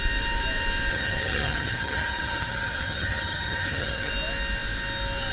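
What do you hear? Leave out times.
Steady drone of a C-130J's four Rolls-Royce AE 2100D3 turboprop engines and propellers in flight, heard from inside the cargo hold as a deep hum with several fixed, steady tones over it.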